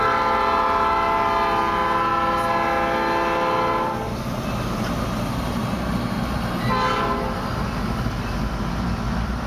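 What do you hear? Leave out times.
Locomotive air horn blowing a crossing warning.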